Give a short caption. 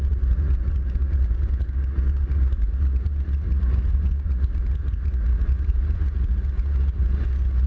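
A 4WD driving at speed on a gravel road: a steady, loud low rumble of tyres on gravel and wind on the vehicle-mounted camera.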